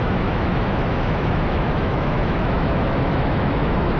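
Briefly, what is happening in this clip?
Steady rush of wind and tyre noise from a car cruising at highway speed, buffeting a camera mounted on the car's outside. It is dense in the low end and unchanging throughout.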